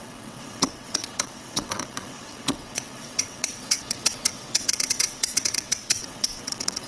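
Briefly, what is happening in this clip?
Hobby knife blade scraping and carving a small plastic Gunpla part: fine scratching strokes and sharp little clicks.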